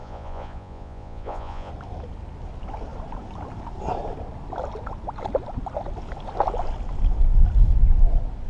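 Hooked trout splashing and thrashing at the water's surface as it is played in toward the landing net: a run of irregular splashes and water slaps, growing louder toward the end, with a low rumble a little before the end.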